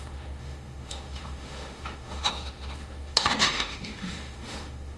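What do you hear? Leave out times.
Metal spoons clinking and scraping against plates and a serving bowl while food is scooped up, in scattered short strokes.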